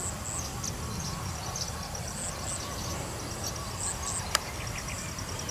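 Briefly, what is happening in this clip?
Outdoor hillside ambience: an insect trilling in a rapid run of high pulses, scattered short high chirps, and a steady low rumble of wind on the microphone.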